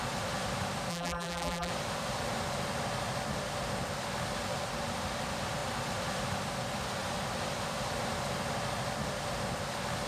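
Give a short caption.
Claas Trion 530 combine harvester running steadily: an unchanging drone with a constant whine through it.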